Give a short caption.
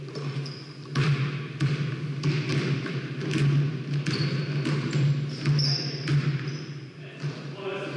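Basketball bouncing on a hardwood gym floor amid running footsteps and short high sneaker squeaks, all echoing in a large hall, with players' voices in the background.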